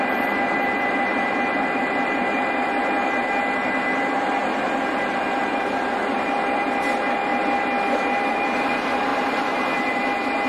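Aircraft turbine running steadily: a loud, even rush with a constant high whine made of several tones. One of the lower tones drops out near the end.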